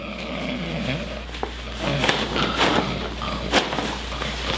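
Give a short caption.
Barbershop room sound: a steady low hum under scattered sharp clicks and light handling noise.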